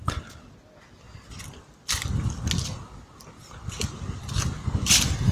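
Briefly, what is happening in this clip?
Footsteps crunching dry fallen leaves on a stone and concrete hill path.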